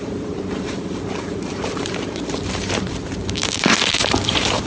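Homemade slime squeezed and pinched between fingers. After a quiet start, there is a burst of crackling, popping squelches, with dense clicks of air pockets bursting, about three and a half seconds in.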